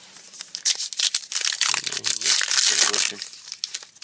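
A plastic trading-card pack wrapper being torn open and crinkled by hand: a dense run of crackles that builds to its loudest about three seconds in, then fades.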